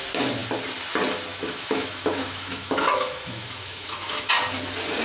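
Ginger and garlic sizzling in hot oil in a pan as they are sautéed to brown, with a spoon stirring and scraping against the pan in a run of short strokes. One sharper knock comes near the end.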